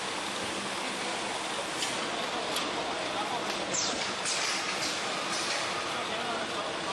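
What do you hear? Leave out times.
Drop-type case packing machine running steadily.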